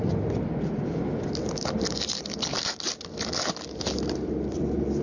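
Foil wrapper of a 2012 Bowman Draft baseball card pack being peeled open and crinkled, a dense burst of crinkling from about one and a half seconds in that lasts a couple of seconds.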